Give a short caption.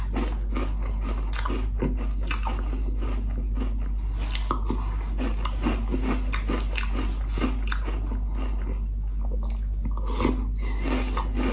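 Crunchy breakfast cereal being chewed close to the microphone, many small crunches and clicks, over a steady low hum.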